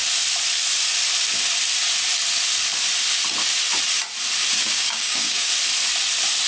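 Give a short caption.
Sliced pork and onion sizzling steadily in a hot frying pan.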